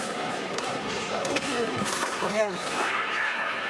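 Busy fencing-hall hubbub: a steady wash of voices from around the venue. A shout rises and falls about two and a half seconds in, followed by a held, drawn-out call. A few sharp clicks come through the crowd noise.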